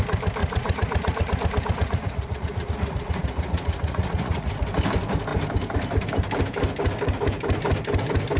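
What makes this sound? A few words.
tractor engine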